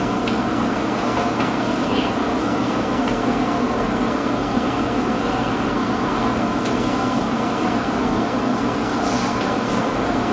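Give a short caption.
Steady mechanical droning hum that does not change.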